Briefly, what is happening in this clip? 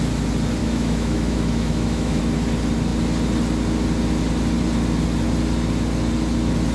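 Wake boat's inboard engine running steadily under way, a constant low hum over the rush and churn of the wake water behind the boat.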